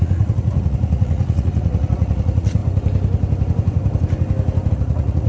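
Motorcycle engine idling, loud, with a steady, even low pulse.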